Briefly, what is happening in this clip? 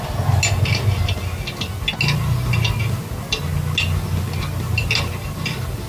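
Ratcheting wrench clicking in short, irregular runs as it tightens the clamp bolt on a slip-on motorcycle exhaust, over a low steady rumble.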